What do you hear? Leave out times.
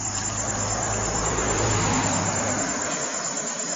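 Steady high chirring of insects over a faint trickle of stream water.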